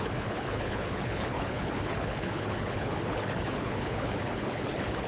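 Steady rain falling on rainforest foliage, blended with a rushing river: an even, unbroken hiss.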